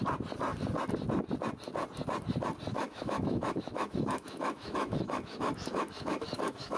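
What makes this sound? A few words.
fanning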